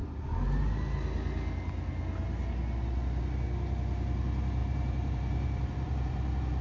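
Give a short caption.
Komatsu HM400-2 articulated dump truck's diesel engine running and revving up and down as it manoeuvres.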